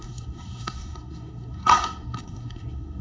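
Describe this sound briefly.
Plastic handling sounds as a DJI Air 2S flight battery is slid into the drone's battery bay: scattered clicks and a short scrape.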